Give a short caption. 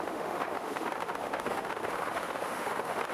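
Steady rushing road and wind noise of a vehicle travelling along a city street.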